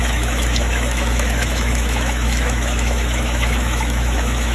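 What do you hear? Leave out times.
Water trickling steadily in a koi fry tank over a steady low hum.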